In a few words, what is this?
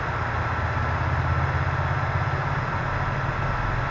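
machine hum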